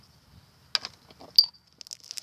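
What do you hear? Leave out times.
A few short clicks and clinks of small objects being handled.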